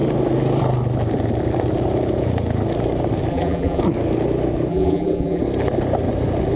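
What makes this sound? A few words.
road riding noise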